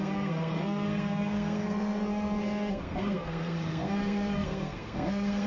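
Small two-stroke moped engine running hard near full throttle, its note dipping and climbing back up twice in the second half as the throttle is eased and reopened through the turns.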